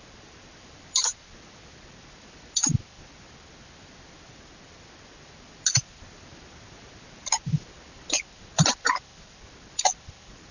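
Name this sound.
computer mouse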